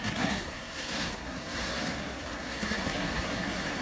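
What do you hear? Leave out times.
Cold motorhome engine with a rebuilt one-barrel Rochester carburetor running on its closed choke, on its first run after sitting dormant for over 20 years.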